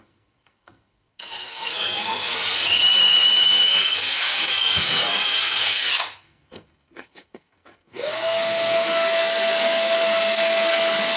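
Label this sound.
cordless drill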